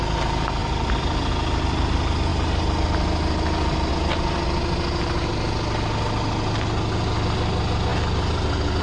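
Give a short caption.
Hyundai Grand Starex van engine idling steadily.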